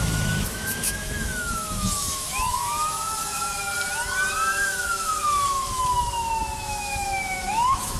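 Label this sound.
siren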